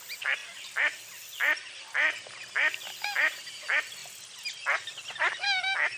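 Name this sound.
duck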